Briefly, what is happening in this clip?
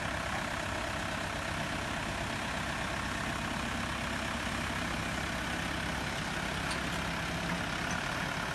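Case tractor's diesel engine running steadily at an even speed.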